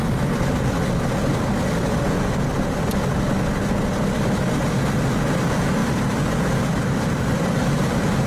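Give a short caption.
Mazda RX-8's twin-rotor rotary engine running at speed, heard from inside the cabin together with steady road and wind noise.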